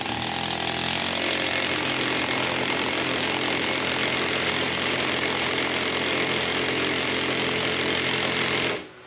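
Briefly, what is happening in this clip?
Milwaukee rotary hammer with a core bit boring into cinder block.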